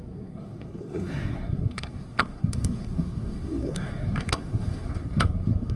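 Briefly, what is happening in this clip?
Irregular metallic clicks and clinks of a socket and wrench on the crankshaft nut as a Triumph Bonneville twin is turned over by hand, nudged toward top dead centre for valve adjustment.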